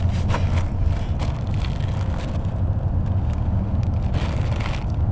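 A clear plastic bag crinkling as it is handled, in bursts early on and again about four seconds in, over a steady low rumble.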